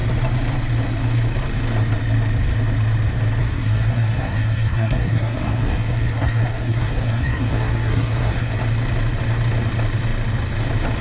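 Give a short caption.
Aeroprakt A22 light aircraft's engine and propeller running steadily at low taxi power as the plane rolls slowly over grass.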